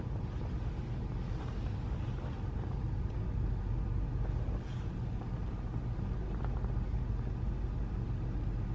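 A steady low rumble under the whole stretch, with a few faint rustles of bedding as a sleeper shifts under a blanket.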